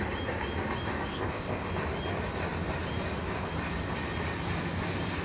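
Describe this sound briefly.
Train rolling past: a steady rumble of railcars on the rails.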